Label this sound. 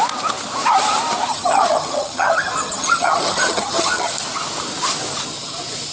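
dog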